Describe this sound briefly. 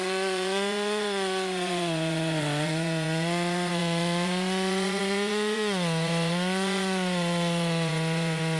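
Stihl MS462, a single-cylinder two-stroke chainsaw, running flat out while cutting into a large firewood round.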